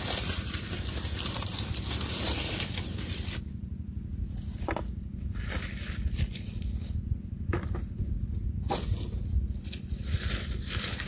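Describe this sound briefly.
Rustling and crackling of leaves and dry brush being handled and trodden on, with a few sharp snaps.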